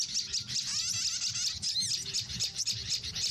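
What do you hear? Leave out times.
Bird-lure recording of sooty-headed bulbuls (kutilang) calling in noisy, agitated chatter, mixed with sunbird and prinia calls. It is a dense, unbroken tangle of rapid high calls, the kind of track played to draw other small birds in.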